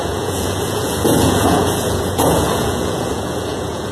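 A quiet room with a few soft thuds and rustles, about a second in and again a little past halfway, as a door is pushed open and someone steps through it.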